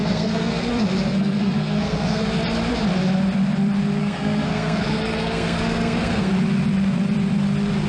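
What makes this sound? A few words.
car engine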